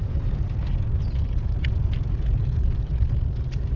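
Wind buffeting the microphone of a camera carried on a moving bicycle: a steady, fluttering low rumble, with a few faint clicks.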